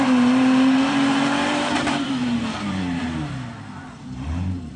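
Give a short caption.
Holden VT Commodore's six-cylinder engine held at high revs in a burnout, with the rear tyres spinning and squealing.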